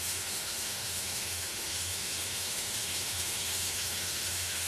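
Chicken pieces and fried onions sizzling steadily in oil in a pan, a soft even hiss with a low steady hum underneath.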